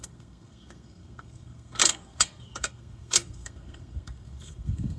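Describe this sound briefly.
Scattered sharp metal clicks and clinks of a hand tool working an exhaust manifold bolt on a motorcycle engine.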